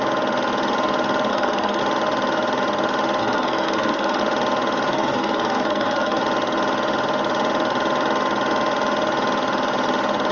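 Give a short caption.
Steady mechanical whirr and hum of a film projector running during a home-movie transfer, unchanging, with several fixed tones.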